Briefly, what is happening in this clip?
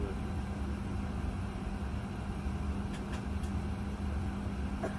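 Steady drone inside a Boeing 737-800 cabin as the jet moves slowly on the ground.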